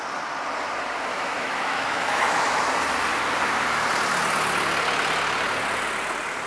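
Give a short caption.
A car driving past on the street.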